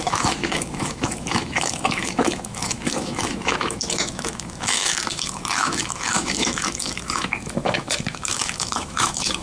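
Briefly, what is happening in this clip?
Chewing a slice of gorgonzola pizza topped with honeycomb.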